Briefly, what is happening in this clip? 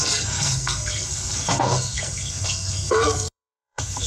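Metal cooking pots and utensils knocking as they are handled: a few sharp clanks.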